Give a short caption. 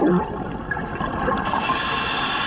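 Scuba diver breathing through a regulator underwater.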